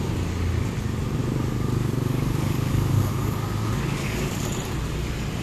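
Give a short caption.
City street traffic: motorcycles and cars driving past with a steady engine rumble that swells and fades as they pass.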